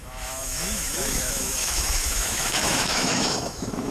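A snowboard sliding over packed, groomed snow: a scraping hiss that builds after the first half-second as the rider picks up speed, with wind on the microphone.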